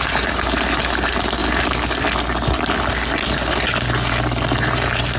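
Tomato-based Creole sauce simmering in a pan, bubbling with many small pops as it is stirred with a silicone spoon.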